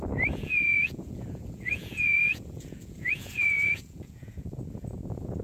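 Three whistle blasts about a second and a half apart, each sliding up briefly and then held on one steady high note: a handler's whistle signal to a working dog.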